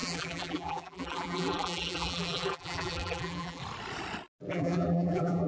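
Diesel tractor and backhoe machinery running, heard in short clips that change abruptly several times, with a brief silent break about four and a half seconds in.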